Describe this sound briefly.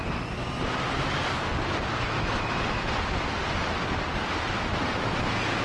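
1999 Yamaha YZF-R6's inline-four engine under way, its pitch rising again and again with breaks between: accelerating through the gears.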